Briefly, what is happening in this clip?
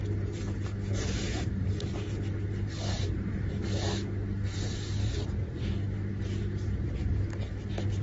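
Soft scratching and rustling of a sewing needle and yarn being drawn through a stuffed crochet piece, with a few small clicks, over a steady low hum.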